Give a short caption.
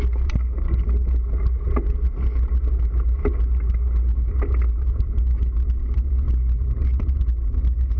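Wind buffeting the microphone of a camera on a moving bicycle, a loud steady low rumble, with scattered clicks and rattles from the tyres running over gravel.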